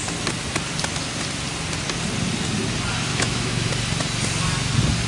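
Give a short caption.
Outdoor background.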